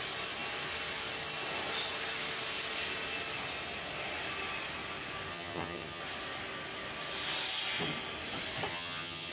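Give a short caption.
Haas SL-30 CNC lathe running: the spindle spins a chucked part with a steady high whine over a hiss of machine noise.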